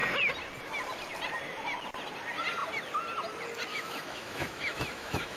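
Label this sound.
black skimmer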